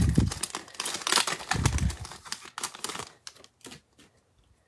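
Foil wrapper of a trading-card pack crinkling and tearing as it is opened, with two dull bumps about a second and one and a half seconds in. The rustle then thins to a few light clicks of the cards being handled and stops near the end.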